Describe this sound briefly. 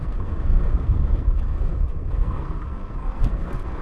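Motorcycle being ridden on a rough, unpaved village road: a steady rumble of wind, engine and road noise.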